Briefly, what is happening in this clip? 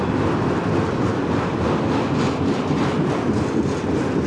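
Freight train of autorack cars rolling past at close range: steady, loud rumble of steel wheels on rail, with frequent clicks throughout.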